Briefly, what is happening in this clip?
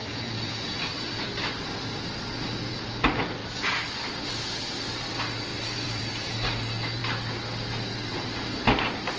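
Automatic double-side (DD) trimming saw line for film-faced plywood running.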